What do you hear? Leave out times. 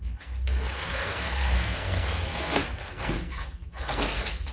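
A white foam sheet scraping and rubbing against cardboard as it is trimmed with a knife and pushed down into a cardboard box. The scratchy strokes are irregular and broken by short pauses.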